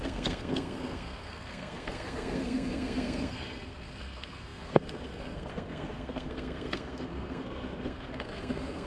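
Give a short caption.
Giant Stance full-suspension mountain bike riding over a dirt trail: steady tyre noise on dirt and leaf litter, with scattered rattles and sharp knocks from the bike over bumps.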